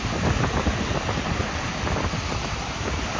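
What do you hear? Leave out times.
Wind buffeting the microphone in a steady, gusting rumble, over the hiss of surf washing on a sandy beach.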